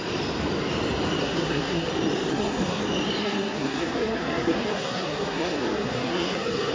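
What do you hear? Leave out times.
New York City subway train on the IRT Nostrand Avenue Line running through the tunnel and into the station.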